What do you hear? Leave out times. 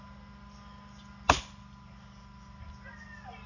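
Axe chopping into a box elder log.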